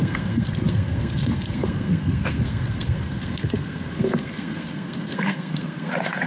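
Wood fire of split logs burning in a steel fire ring, crackling with irregular sharp pops and snaps over a low rumble that drops away about two-thirds of the way through.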